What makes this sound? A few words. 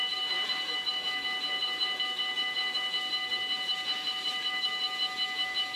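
crossing bell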